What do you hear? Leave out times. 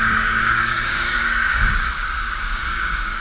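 Steady rushing noise with a low rumble from a GoPro riding on a mountain bike down a snowy slope: wind over the camera and the bike rolling through snow. It cuts in suddenly after a brief silence.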